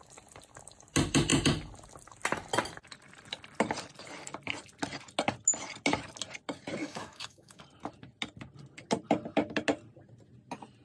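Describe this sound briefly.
A spoon knocking and scraping against a cooking pot as a thick mutton curry is stirred: a run of irregular clinks.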